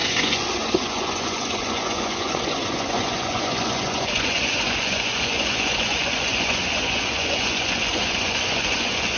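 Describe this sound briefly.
Water gushing steadily from a pipe and splashing over vegetables being rinsed by hand.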